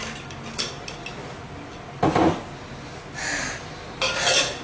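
Scattered clinks and knocks of metal water bottles being handled, with a louder, duller knock a little over two seconds in.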